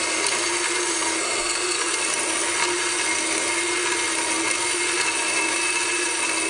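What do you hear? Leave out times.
Hitachi bench band saw running steadily, its blade cutting through a stack of flat steel bars.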